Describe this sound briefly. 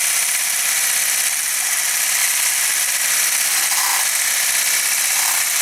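Bosch ErgoMixx MSM66150 hand blender running with its whisk attachment in the plastic measuring beaker: a steady, high-pitched motor whine.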